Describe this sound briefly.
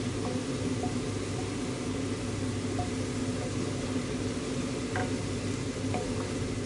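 Chopped red onions sizzling in hot oil in a pot as a wooden spoon stirs them, with a few faint ticks, over a steady low mechanical hum like a fan.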